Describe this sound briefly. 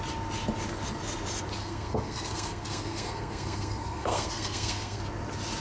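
Springform cake pan being handled on a countertop: scattered metal clicks and knocks as the cake is loosened and the pan's ring is unclasped and lifted off.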